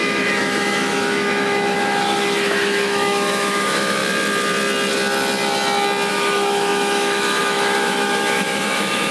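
Woodmaster 725 helical-head planer running together with its dust collector: a steady machine hum with a strong fixed tone, even throughout.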